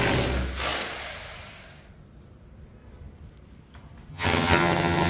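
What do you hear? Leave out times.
Electric power drill running in four bursts.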